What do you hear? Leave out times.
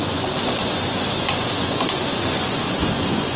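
Computer mouse buttons clicking: scattered sharp clicks, some in quick pairs, over a steady faint hiss.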